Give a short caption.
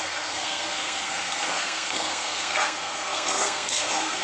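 Onion-tomato masala with boiled eggs frying with a steady sizzle in a black iron kadai.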